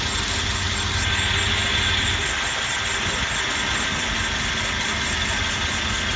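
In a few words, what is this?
forklift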